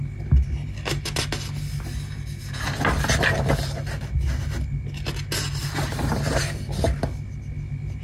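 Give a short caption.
Paper pages of a colouring book being turned and handled, rustling and swishing softly several times.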